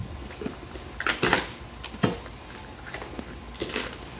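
Scattered scrapes, rustles and clicks of a Chihuahua pawing and biting at a cardboard box to tear it open, with a second dog working a plastic puzzle feeder beside it.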